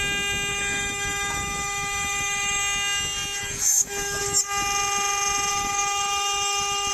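CNC router spindle cutting an aluminium plate with an end mill: a steady high whine of several even tones over a harsh, gritty cutting noise, dipping briefly twice about four seconds in.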